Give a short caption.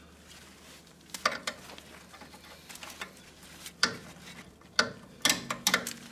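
Wrenches clinking and knocking against a steel brake-line fitting in short, irregular clusters of metallic clicks as the fitting is worked loose.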